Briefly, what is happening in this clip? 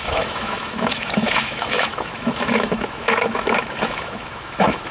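Irregular splashes and swishes of a person wading through shallow water and wet weeds.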